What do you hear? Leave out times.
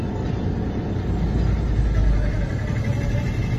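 City street traffic heard from inside a car.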